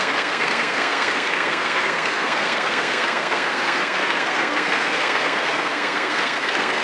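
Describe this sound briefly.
Audience applause, a dense, even clatter of many hands clapping that keeps up without a break.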